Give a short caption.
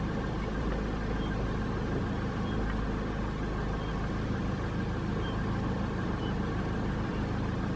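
A vehicle engine idling: a steady low rumble.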